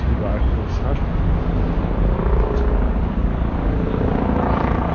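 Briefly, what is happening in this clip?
Busy street ambience on a walking camera: a steady low rumble of road traffic.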